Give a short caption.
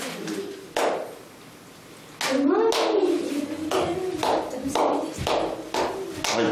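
Hand claps keeping time for a dance rehearsal.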